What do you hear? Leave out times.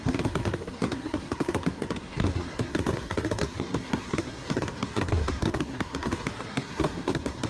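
Aerial fireworks going off in a rapid barrage.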